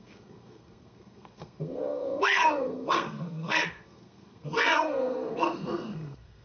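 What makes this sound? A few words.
cat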